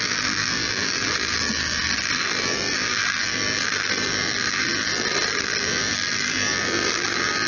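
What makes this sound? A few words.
electric shaver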